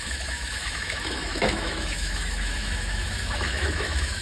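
Tap water running into a plastic basin while a crab is scrubbed and rinsed in it by hand to wash off mud. One sharp knock about one and a half seconds in.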